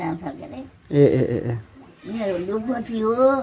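An elderly woman crying as she speaks, her voice breaking into wavering, sobbing wails in three bursts, the longest near the end. A steady high-pitched cricket trill sounds underneath.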